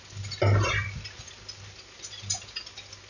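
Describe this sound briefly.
A black ladle scooping thick curry from a frying pan into a bowl.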